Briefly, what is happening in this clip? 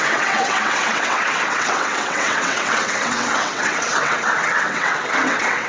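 A large audience applauding steadily.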